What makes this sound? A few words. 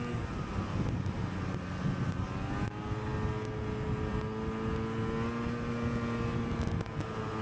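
snowmobile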